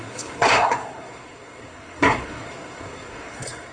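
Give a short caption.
Metal utensils clinking against an aluminium pressure cooker pot.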